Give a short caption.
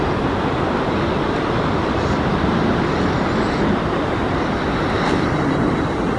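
Steady wind rushing and buffeting across the camera microphone, a continuous rumbling hiss with no breaks.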